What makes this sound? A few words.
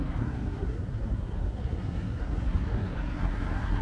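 street traffic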